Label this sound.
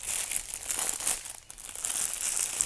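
plastic bag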